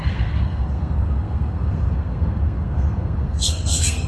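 A bird gives a quick run of five or six harsh notes, about five a second, near the end, over a steady low rumble.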